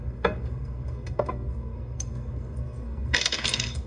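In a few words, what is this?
ratchet wrench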